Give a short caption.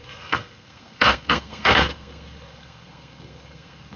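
Metal spatula scraping and knocking against a flat iron tawa in a few short bursts, with near silence between them.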